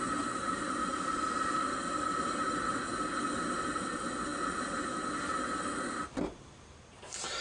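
Gas camp stove burner hissing steadily under a camp stove toaster, with a faint high whistle in the hiss; about six seconds in there is a sharp click and the hiss stops.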